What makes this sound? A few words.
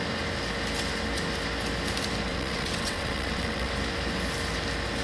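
paper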